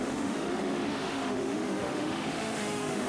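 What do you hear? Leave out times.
Race truck engines running hard on a dirt oval, several engine notes rising and falling as the trucks pass.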